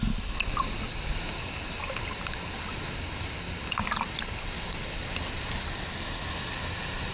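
Steady rush of a waterfall and its plunge pool, with water splashing and slapping close by a few times, sharpest about half a second in and again about halfway through.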